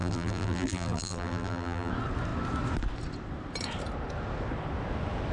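A few light clinks and clicks from a spinning rod and reel being handled and picked up off the rock. The sharpest knock comes about three seconds in. Under it is the steady rumble of water pouring through the dam spillway.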